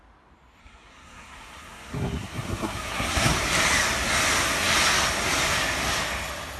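Passenger train passing through the station on the near track. Its approach builds from about a second in, and a little after two seconds the rushing rumble of the coaches and wheels comes in suddenly loud and stays strong, easing a little near the end.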